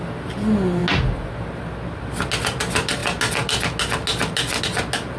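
A deck of cards being shuffled by hand, a quick run of light clicks at about seven a second that starts a couple of seconds in. It follows a single sharp click and a brief murmur about a second in.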